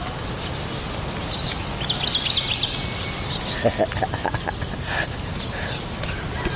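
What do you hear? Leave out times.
Steady high-pitched drone of insects.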